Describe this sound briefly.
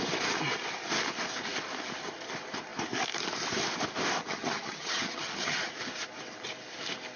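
Black landscape fabric rustling in irregular handling strokes as it is folded over and tucked down around a compost pile.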